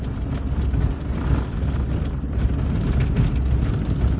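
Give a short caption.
Vehicle driving on a loose gravel road, heard from inside the cabin: a steady low rumble of engine and tyres, with many scattered short clicks of stones under the tyres.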